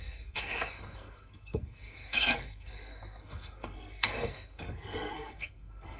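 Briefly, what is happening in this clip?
Metal kitchen tongs clinking against a wire roasting rack and metal baking tray while baked chicken drumsticks are lifted off.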